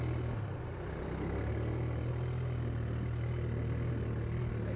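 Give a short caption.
ATV (quad bike) engine running under the rider, its pitch stepping up and down with the throttle and dipping briefly a few times, over the rush of tyres and spray.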